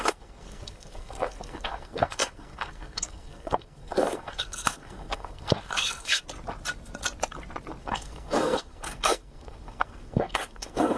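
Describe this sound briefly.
Close-miked eating of rice noodles in broth: irregular wet chewing, mouth smacks and clicks, with short slurps now and then.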